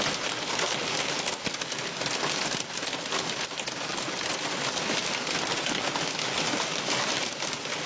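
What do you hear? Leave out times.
Hail and heavy rain pelting a car's roof and windshield, heard from inside the car.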